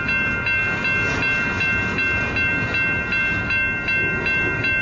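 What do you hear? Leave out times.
Double-stack intermodal train's well cars rolling slowly past.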